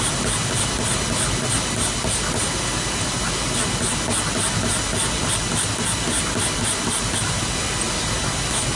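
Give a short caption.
Coloured pencil scratching faintly on drawing paper in runs of quick, short, even strokes, with brief pauses between the runs.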